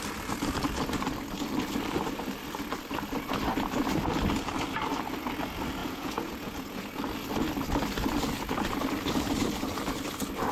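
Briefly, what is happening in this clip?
Mountain bike rolling fast down a rough forest trail: steady tyre noise over stones and dry leaves, with the bike rattling and knocking over the bumps.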